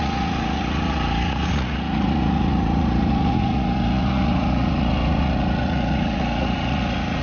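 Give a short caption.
Engine on a fishing boat running steadily at idle, a constant low drone.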